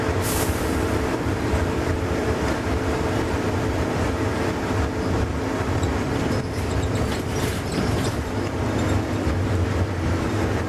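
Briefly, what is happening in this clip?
Volvo double-decker bus cruising at steady speed, heard from inside the cabin: a continuous engine drone and road and tyre noise, with cabin rattles.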